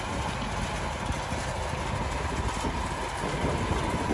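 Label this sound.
diesel engine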